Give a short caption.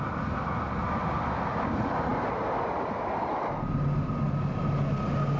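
Indonesian diesel locomotives sounding their horns, the horn signal Indonesian railways call semboyan 35, in several short blasts. Underneath runs the steady rumble of the diesel engines and the train rolling on the rails.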